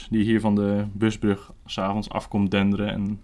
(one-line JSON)
{"title": "Henk Jan vertelt over geluiden van de Stevenshof", "date": "2011-09-10 15:07:00", "description": "Henk Jan luistert naar de geluiden van molen en vertelt over de geluiden in zijn omgeving", "latitude": "52.16", "longitude": "4.45", "timezone": "Europe/Amsterdam"}